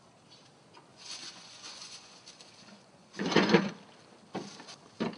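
A wooden garden gate bumping open a little past halfway, the loudest sound, then two sharp knocks near the end, with plastic carrier bags rustling before it.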